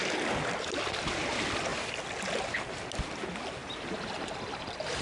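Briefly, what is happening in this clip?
Wading boots splashing through shallow running river water in a series of swells, over the steady rush of the river, with a few sharp clicks scattered through it.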